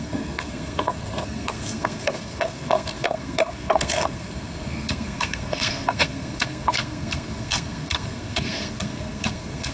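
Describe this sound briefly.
Wooden pestle pounding chilies and garlic in a wooden mortar.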